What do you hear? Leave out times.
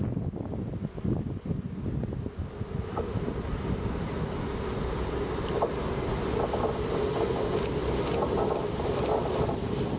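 Wind buffeting the microphone.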